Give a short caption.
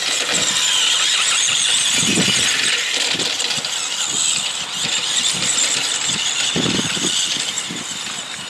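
Radio-controlled Tamiya Bullhead monster truck driving over grass: its electric drive whines, rising and falling with the throttle.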